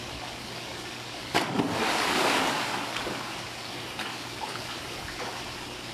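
A dog jumps into a swimming pool about one and a half seconds in with a big splash, then swims, over the steady trickle of the pool's wall fountain jets.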